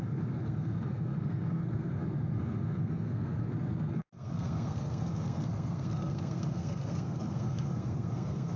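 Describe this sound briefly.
Airliner cabin noise in cruise flight, heard from a window seat: a loud, steady low rush of engines and airflow.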